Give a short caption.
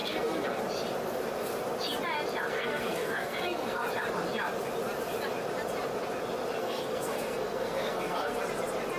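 Running noise of a CRH6A electric multiple unit heard from inside the passenger car: a steady hum with rumble underneath that holds throughout. Voices are heard over it.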